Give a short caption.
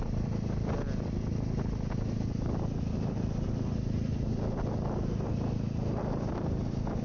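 Motorcycle engine running steadily at cruising speed, heard from on board the moving bike together with a steady rush of wind and road noise.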